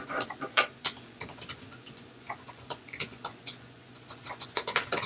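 Typing on a computer keyboard: faint, quick, irregular key clicks, with a short pause about three and a half seconds in.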